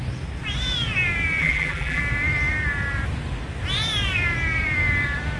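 Young kitten meowing: two long crying calls, the first about half a second in and the second about three and a half seconds in, each jumping up in pitch, then sliding down and holding. The kitten is crying for someone to help it.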